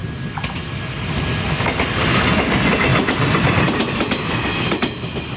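Echizen Railway MC6001-type electric railcar running past, its wheels clicking over rail joints. The sound swells to its loudest about halfway through and eases off near the end.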